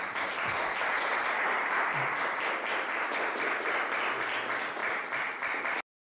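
Audience applauding: a dense patter of many hands clapping that cuts off suddenly about six seconds in.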